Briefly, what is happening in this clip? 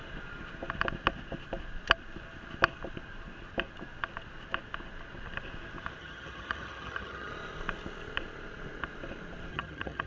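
A bicycle being ridden along a paved road.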